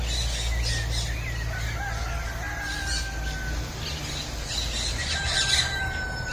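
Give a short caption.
Several birds chirping and calling in the trees: many quick high chirps, with a few longer whistled notes that fall slightly in pitch.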